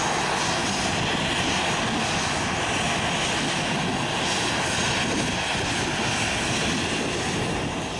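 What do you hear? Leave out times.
A Boeing 737-800's twin CFM56-7B turbofan engines run steadily as the jet rolls slowly along the runway. The sound is a constant jet roar with a faint whine above it that wavers a little in pitch.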